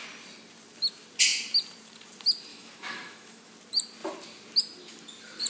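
Baby green-cheeked conures chirping during hand feeding. They give short high cheeps about once a second, mixed with lower, rougher calls, and the loudest comes near the end.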